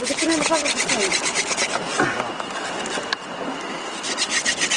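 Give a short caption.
Wood rubbing hard against wood in quick rasping strokes, from a stick being worked against a board to start a friction fire.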